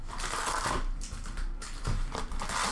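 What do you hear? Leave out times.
Foil-wrapped hockey card packs being torn open and their wrappers crinkled by hand, in irregular bursts of rustling.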